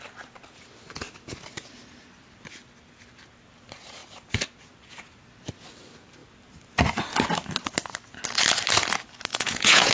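A Yu-Gi-Oh! booster pack's foil wrapper being torn open and crinkled, with loud crackling starting about six and a half seconds in. Before that there are only a few faint clicks of cards being handled.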